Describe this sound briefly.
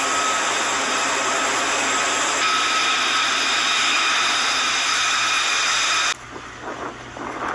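Loud, steady turbine-engine whine over a hiss.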